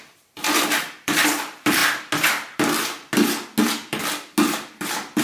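Repeated scraping strokes inside a plastic bucket of freshly mixed material, about two a second, each one sharp at the start and then fading.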